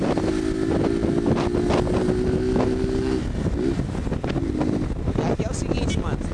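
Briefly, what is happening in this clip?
Motorcycle engine running at a steady cruising pitch, with wind rushing over the microphone.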